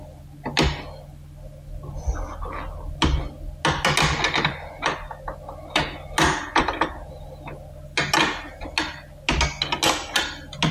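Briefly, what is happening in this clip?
A wrench clicking and clanking on the steel rear axle nut of an e-bike hub motor as it is loosened, in irregular clusters of sharp clicks.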